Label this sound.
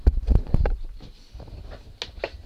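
clicking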